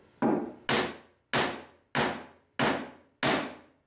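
Wooden mallet striking the top of a chrome trailer ball hitch, knocking its shank down into a hole in a wooden board. Six sharp, evenly paced blows about every 0.6 s, each a short knock that dies away quickly.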